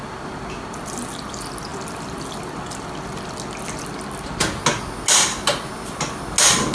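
Water poured from a small pot into a frying pan of dry instant noodles, a faint trickle, followed by a run of sharp clicks, the two loudest about a second apart near the end.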